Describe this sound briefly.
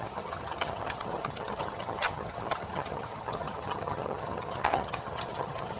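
Fire crackling: a steady soft rustle with frequent small pops, and a few louder snaps spread through.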